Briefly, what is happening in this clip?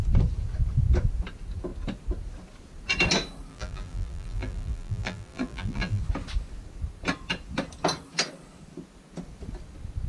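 Irregular clicks and clinks of hand tools on metal as bolts and parts are worked in a car's engine bay.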